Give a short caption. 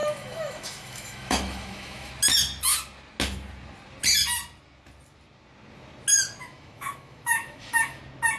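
A few sharp knocks.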